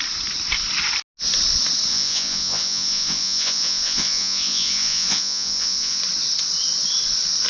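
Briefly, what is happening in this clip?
Steady high-pitched chorus of forest insects, with a few faint scattered clicks.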